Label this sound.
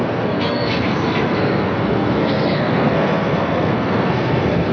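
ocean waves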